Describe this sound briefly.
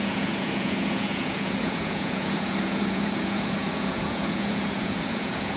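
A steady low mechanical hum over an even hiss, the sound of a fan or motor running, with a couple of faint soft knocks.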